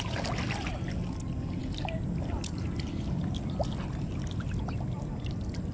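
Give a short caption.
Wet mud squelching and crackling as an arm digs into a mudskipper burrow.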